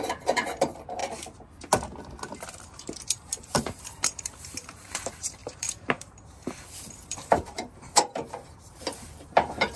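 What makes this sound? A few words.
hand tools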